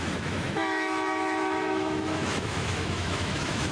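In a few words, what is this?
freight train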